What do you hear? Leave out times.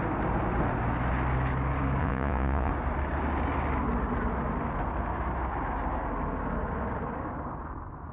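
Road traffic.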